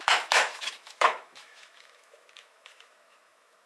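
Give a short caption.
A container of strawberries being opened and handled.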